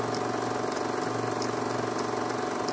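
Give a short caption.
A 16 mm film projector running steadily, giving a constant machine hum with a faint ticking from its mechanism.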